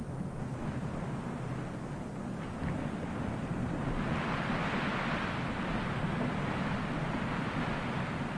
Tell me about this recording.
hydrophones buried in the sand of dunes